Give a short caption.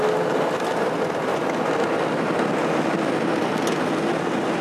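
Cabin noise of a Boeing 737-700 rolling on the ground, heard from a window seat over the wing.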